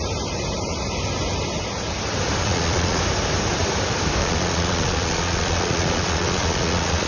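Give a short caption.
A low waterfall pouring over a rock ledge on a forest river.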